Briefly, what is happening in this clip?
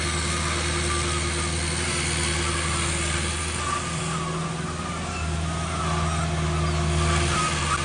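CAT 305.5E2 mini excavator's diesel engine running steadily while it digs soil, its level swelling and easing slightly with the work.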